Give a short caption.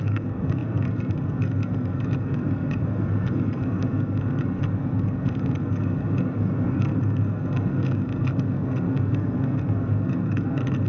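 Steady drone of an airliner cabin in cruise flight: jet engine and airflow noise heard from a window seat, low and constant.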